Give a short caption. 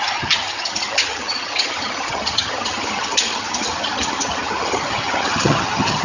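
Heavy thunderstorm rain pouring steadily, with many sharp ticks of drops striking nearby surfaces.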